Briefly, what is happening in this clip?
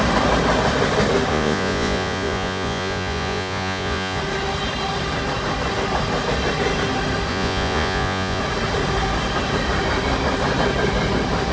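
Freight cars rolling past at speed: a steady rumble and clatter of steel wheels on rail, with thin steady whining tones from the wheels.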